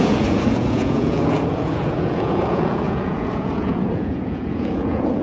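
Roar of a military display jet's engine passing overhead, loudest at the start and slowly fading as the jet flies away.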